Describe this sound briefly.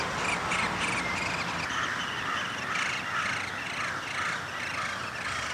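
Harsh, raspy bird calls.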